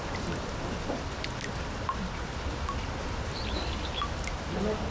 Osaka, Shitennoji Temple, Gokuraku-jodo Garden - droplets from a bamboo pipe
droplets hitting surface of water on a big plate, voices of children and teachers from a nearby building.
近畿 (Kinki Region), 日本 (Japan), March 2013